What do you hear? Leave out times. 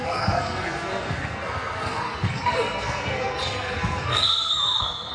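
A basketball bouncing on a hardwood gym floor, with a steady background of spectators talking, echoing in a large hall.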